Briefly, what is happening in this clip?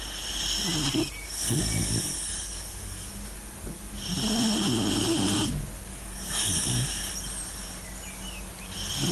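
Weimaraner puppy snoring in its sleep.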